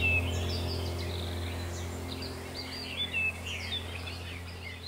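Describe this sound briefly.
Birds chirping over a steady low hum.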